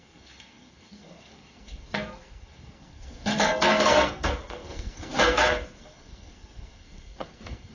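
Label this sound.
dishes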